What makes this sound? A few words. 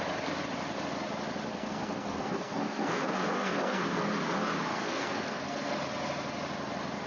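motorcycle engine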